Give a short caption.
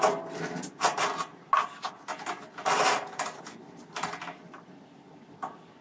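Chuck key turning in a metal lathe's three-jaw chuck, with irregular metallic clicks and clanks as the jaws are tightened.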